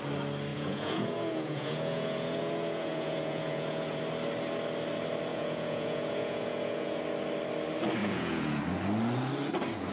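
Isuzu D-Max 3.0-litre turbo-diesel drag pickups on the start line, engine held at steady high revs. About eight seconds in the revs drop and then climb again as the trucks launch and accelerate away.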